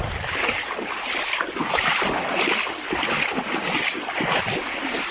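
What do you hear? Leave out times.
Footsteps splashing through shallow water as the angler wades backward, with water churning around his legs and the hooked snapper dragged through the shallows.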